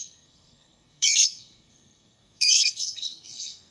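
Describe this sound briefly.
A Fischer's lovebird calling.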